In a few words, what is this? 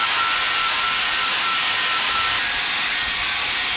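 angle grinder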